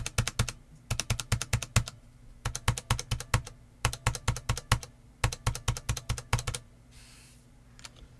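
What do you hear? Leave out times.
Typing on a Spigen ArcPlay mechanical keyboard with stock Cherry MX Brown switches and PBT keycaps: a fast, continuous run of key clacks.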